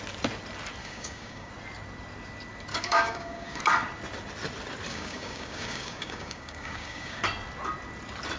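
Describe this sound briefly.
Irregular clinks and knocks of a spoon against small clay spice pots, with raw chicken pieces being handled on a wooden board as they are seasoned.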